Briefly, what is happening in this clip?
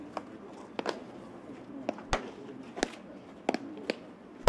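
Pitched baseballs smacking into catchers' leather mitts in a busy bullpen: about ten sharp pops at irregular intervals from several pitchers throwing at once.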